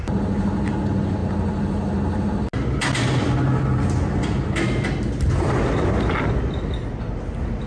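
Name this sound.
machine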